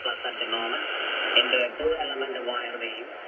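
Single-sideband voice from the 40-metre amateur band, received in LSB mode with a 3 kHz filter and heard through the ATS25X1 receiver's small speaker: thin, narrow-band speech. The receiver is not making its earlier whining noise, and the sound dips for a moment near the end.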